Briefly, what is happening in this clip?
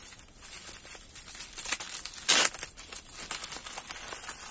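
Plastic packaging of Charm Slim Protect sanitary pads crinkling and tearing as it is opened and handled.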